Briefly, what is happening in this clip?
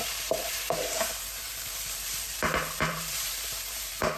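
Sliced bell peppers and onions sizzling in a nonstick frying pan as a wooden spatula stirs them.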